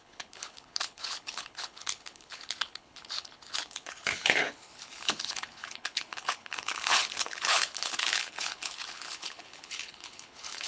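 Foil wrapper of a 2013 Topps Inception football card pack being torn open and crinkled by hand: a dense run of sharp crackles and rustles.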